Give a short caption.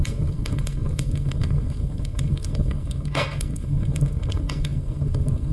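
Wood campfire crackling: frequent small pops and snaps over a steady low rumble.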